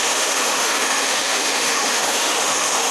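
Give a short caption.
Stir-fried vegetables and chicken meatballs sizzling in a pan: a steady, even hiss, with a faint steady hum underneath.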